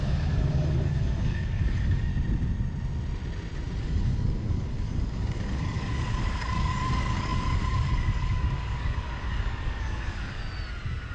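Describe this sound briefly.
Skateboard wheels rolling over pavement, a steady low rumble that eases off briefly a couple of times.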